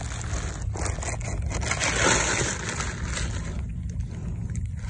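Dry leaf litter and twigs rustling and crackling on the ground, swelling about two seconds in, with a few sharp snaps.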